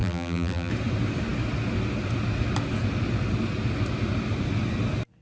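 Steady rushing noise of a pot of spiced liquid at a rolling boil on an electric stovetop, with a few faint clicks of a metal spoon against the pot as it is stirred. The sound cuts off suddenly near the end.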